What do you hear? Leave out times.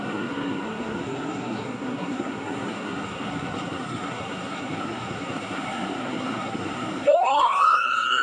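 A 2015 Pierce Arrow XT tiller ladder truck's diesel engine running as the truck pulls out.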